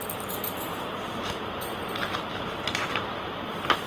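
Newspaper sheets being lifted and handled, with a few faint paper crackles and light ticks over a steady low hiss.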